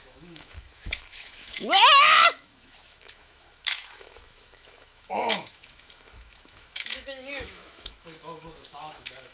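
Excited voices with a loud rising shout about one and a half seconds in, a shorter cry around the middle, and a few sharp clicks between them.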